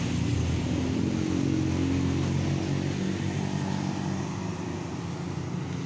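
Road traffic, with motorcycle and car engines running as they pass by on the street, a steady hum that eases slightly near the end.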